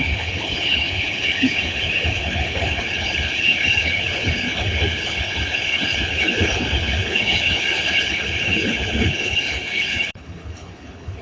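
Intercity passenger coaches rolling past on the rails: a steady rumble of wheels on track with a steady high-pitched ring over it. The sound cuts off suddenly about ten seconds in.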